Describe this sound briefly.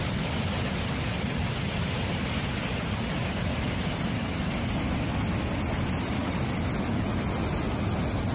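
Steady rush of whitewater tumbling between boulders.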